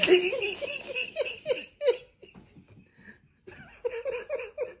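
Hearty laughter in two bouts of quick, repeated 'ha-ha' bursts, with a pause of about a second and a half between them.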